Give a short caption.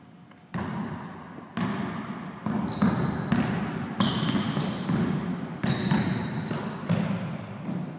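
A basketball being dribbled on a gym floor as a player runs a cone ball-handling drill.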